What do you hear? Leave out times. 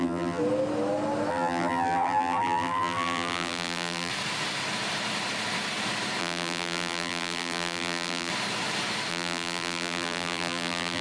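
Raimann KR 230D crawler multi-rip saw starting up.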